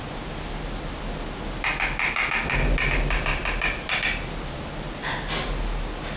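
Makeup brush worked briskly in a compact of pressed powder: a quick run of about a dozen scratchy taps over two seconds or so, starting about one and a half seconds in, followed by a couple of fainter brush strokes.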